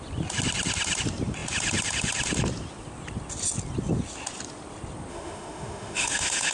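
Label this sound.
airsoft gun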